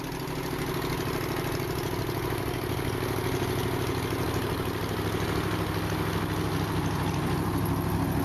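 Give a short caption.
Straight-piped Generac 38 hp four-stroke engine of a powered paraglider trike, turning a three-blade 72-inch prop, idling steadily.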